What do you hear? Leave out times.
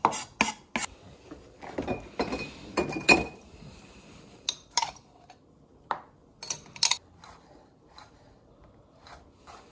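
Chef's knife chopping fresh cilantro on a wooden cutting board: irregular runs of quick taps with pauses between, and the blade scraping the chopped herbs across the board.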